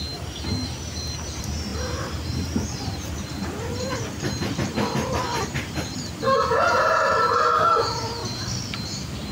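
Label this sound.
rooster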